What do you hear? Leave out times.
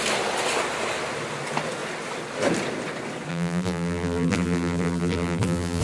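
Pontoon boat out on the bay: wind and water noise.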